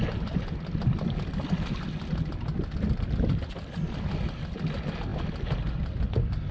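Wind buffeting the microphone in a constant low rumble, with water moving against the boat.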